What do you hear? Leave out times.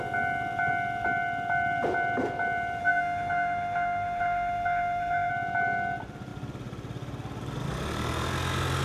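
A level-crossing bell rings steadily with a pulsing two-tone ding while an Iyotetsu Takahama Line electric train passes, its wheels clacking over the rail joints.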